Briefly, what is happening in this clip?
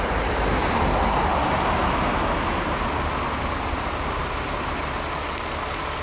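Diesel buses in town traffic, engines running at the stop.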